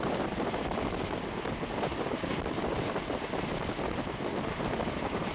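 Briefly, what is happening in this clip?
Steady rushing road and wind noise of a car travelling at speed, heard from inside the vehicle, with no clear engine tone.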